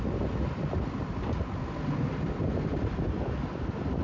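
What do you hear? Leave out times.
Wind buffeting the microphone in uneven gusts, over the steady running of a diesel engine.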